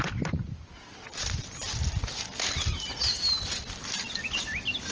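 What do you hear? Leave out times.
A hand weeding tool digging and scraping through soil and bark mulch.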